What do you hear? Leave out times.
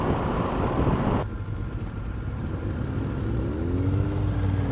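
Riding noise from a Kawasaki ER-6f parallel-twin motorcycle in traffic: the engine running steadily under wind and road noise.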